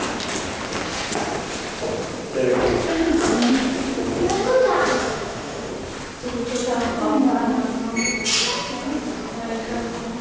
short walk in Rundale park museum
Latvia, August 2012